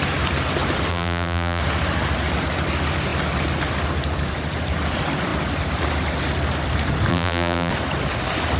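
Sea waves washing in steadily, with wind rumbling on the microphone.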